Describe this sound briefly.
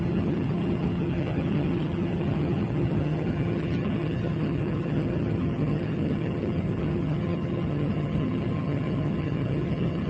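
Steady low rumble of a large container ship passing close by, its engine drone carrying a broad hiss above it, with no change in level.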